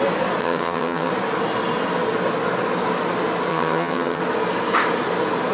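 Steady fan-like background hum, with a single short click about five seconds in, likely the keyboard's Enter key.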